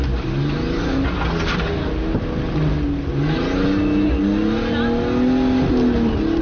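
Nissan Patrol off-roader fitted with a Nissan Skyline engine, heard from inside the cab, driving a rough track with the revs rising and falling, then climbing steadily near the end.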